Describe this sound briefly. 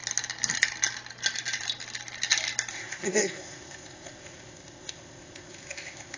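A fork clicks sharply against a ceramic bowl a few times.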